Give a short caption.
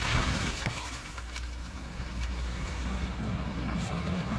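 Two-stroke Stihl 461 chainsaw revving up and down through a cut.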